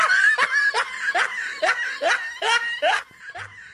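Laughter: a run of short, evenly spaced "ha" pulses, each falling in pitch, about two or three a second, fading after about three seconds.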